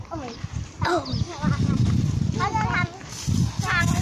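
Voices talking in several short, high-pitched phrases, with pauses between them.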